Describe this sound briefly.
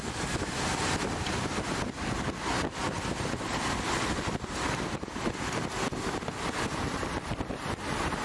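Steady, loud rumble of a moving vehicle with wind buffeting the microphone.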